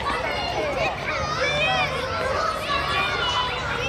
William Patten School, Stoke Newington Church Street, London - Afternoon break at the primary school. Children playing tag.
[Hi-MD-recorder Sony MZ-NH900, Beyerdynamic MCE 82]
England, United Kingdom, European Union, 14 February